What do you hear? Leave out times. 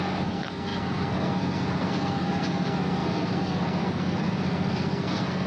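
Steady drone of a fire engine running hard to pump water to the hoses, under a constant hiss of water spray.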